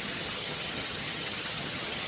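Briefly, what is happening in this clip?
Steady, even hiss with a few faint clicks or taps.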